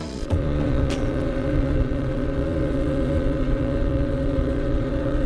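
Motorboat engine running steadily at a constant pitch over a low rumble, coming in about half a second in.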